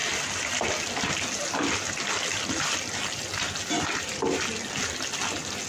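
Wooden spatula stirring chicken curry in a steel pan: several soft scrapes and knocks against the pan over a faint sizzle of the simmering masala.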